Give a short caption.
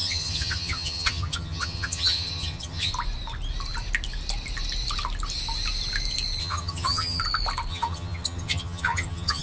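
Water dripping and trickling into the stone basin of a Shinto shrine's hand-washing pavilion (temizuya), a steady patter of small drips. A small bird sings over it.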